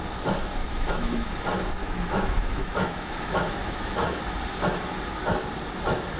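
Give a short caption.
Steam locomotive, the GWR 9400-class pannier tank 9466, working steam past at close range: a steady, even beat of exhaust chuffs over the hiss of steam.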